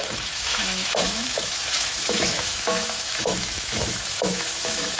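Smoked sausage slices, sun-dried tomatoes, onion and garlic sizzling in oil in a stainless steel sauté pan, stirred with a wooden spoon. The spoon knocks against the pan about five times, each knock ringing briefly over the steady sizzle.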